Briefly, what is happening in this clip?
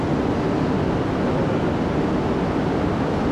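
Steady rushing background noise of a station and city at night, even throughout with no distinct events.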